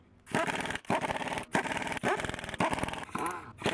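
A dog barking loudly and repeatedly, about two barks a second, starting about half a second in.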